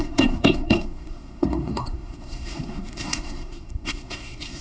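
Iron pestle pounding burnt phone circuit boards in a metal mortar, with sharp clinking knocks: four quick strikes in the first second, then a few scattered clinks. The brittle burnt boards crack apart under the blows rather than grinding down.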